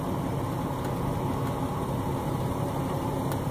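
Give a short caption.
Truck engine idling steadily while the truck is towed slowly by a strap.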